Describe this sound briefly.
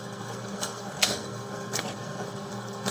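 Monarch thermal-transfer RFID label printer switched on and running, before it reports ready.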